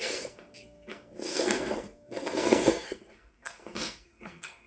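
A person slurping kalguksu noodles from a bowl of hot broth: noisy sucking slurps, the two longest and loudest about one and a half and two and a half seconds in, followed by shorter, fainter ones.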